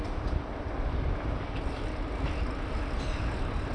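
Bicycle riding along a paved street, heard from a handlebar-mounted camera: a steady low rumble of wind and tyre noise with a few light clicks and rattles from the bike.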